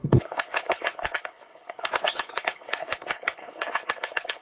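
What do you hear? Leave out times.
A few separate knocks.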